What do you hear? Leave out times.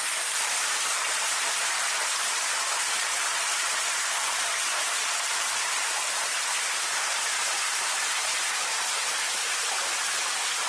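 Steady rushing hiss of water at a koi pond, one even sound with no breaks.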